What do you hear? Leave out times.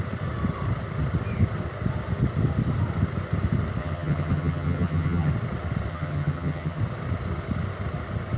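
Steady low rumbling noise, flickering rapidly, of air buffeting the microphone.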